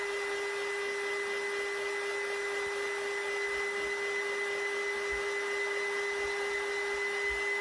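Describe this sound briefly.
Electric heat gun running steadily, its fan blowing with a constant hum and a high whine, drying a coat of hairspray on a tumbler.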